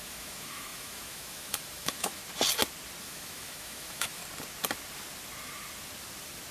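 Light clicks and taps from fingers handling a small printed paper card and miniature plastic toy pieces. They come in two short clusters, about one and a half seconds in and again about four seconds in, over a faint steady hiss.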